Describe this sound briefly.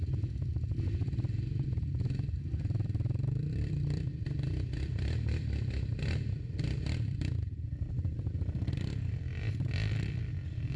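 Quad bike (ATV) engine revving up and down, its pitch rising and falling.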